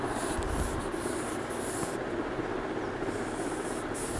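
Steady background hiss with a few soft, brief rustling or rubbing sounds.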